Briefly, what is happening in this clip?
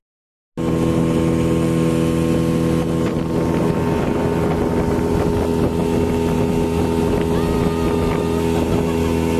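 Motorboat engine running steadily at speed while towing a banana boat, over a rushing hiss of water and wind.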